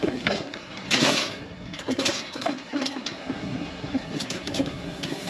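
Aerosol wool-marker spray can hissing in short bursts about one and two seconds in, with knocks and rattles from a steel sheep-weighing crate.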